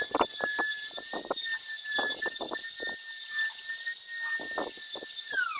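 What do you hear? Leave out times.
Trim router running with a steady high whine, its bit cutting a circular groove into a wooden board, with irregular rasping bursts each time the bit bites the wood.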